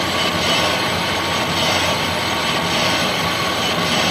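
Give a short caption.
Metal lathe running under power feed, turning a large steel flange with a carbide tool.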